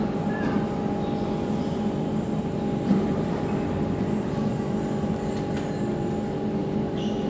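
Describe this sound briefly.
Steady mechanical hum of an indoor tennis hall, with a handful of sharp tennis ball strikes off racquets.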